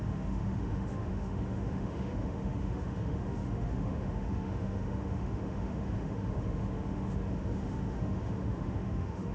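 Steady cabin noise inside a passenger airplane in flight: a constant rush of engine and airflow with a steady low hum underneath.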